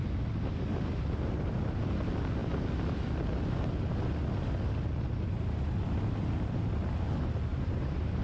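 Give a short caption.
Wind rushing over the microphone of a Harley-Davidson Sportster XL1200R at cruising speed, over the steady drone of its 1200 cc air-cooled V-twin.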